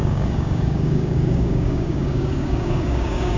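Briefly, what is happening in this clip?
6-inch FPV quadcopter in flight, its brushless motors and propellers making a steady drone under a low rumble, the pitch wavering slightly.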